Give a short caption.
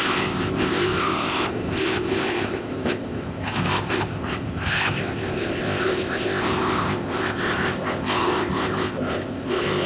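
El Toro Loco monster truck's supercharged V8 revving hard over and over, its pitch swinging up and down, as the truck throws wheelies and goes over a ramp.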